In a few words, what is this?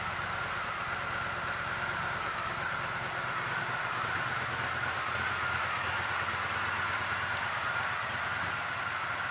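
motorcycle engine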